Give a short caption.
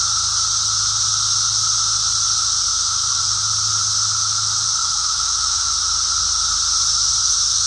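Brood X periodical cicadas in full chorus: a loud, unbroken wall of sound with a high steady whine and a lower steady drone together.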